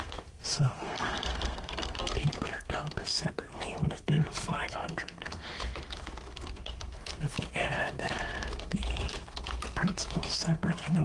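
Typing on a computer keyboard: quick, irregular key clicks as a purchase is entered into a shop's checkout system.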